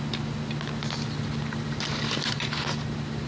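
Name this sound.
rubber bands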